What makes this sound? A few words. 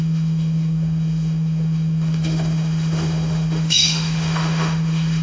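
lovebird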